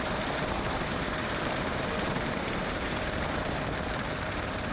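Small propeller plane's engine running with the rush of wind through its open jump door, a loud, steady noise.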